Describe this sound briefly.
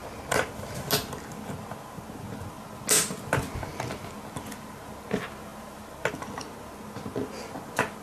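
Plastic K'nex pieces clicking and tapping as they are pushed together and handled on a wooden tabletop: faint, scattered sharp clicks at irregular intervals.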